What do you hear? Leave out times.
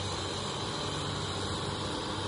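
Diesel engines of a BEML BE1000 hydraulic excavator and a crawler bulldozer running under load, a steady low drone.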